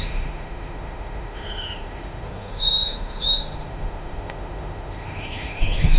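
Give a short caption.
Wild songbirds singing: short high chirps and whistled notes scattered through.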